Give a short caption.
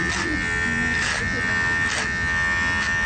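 Electric hair clipper buzzing steadily with a high whine as it trims around the ear and neckline.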